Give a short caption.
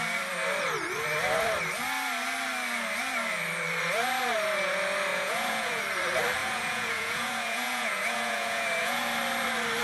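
FPV quadcopter's brushless motors whining from the onboard camera, the pitch swooping up and down constantly with the throttle.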